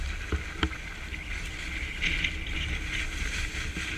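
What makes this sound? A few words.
skis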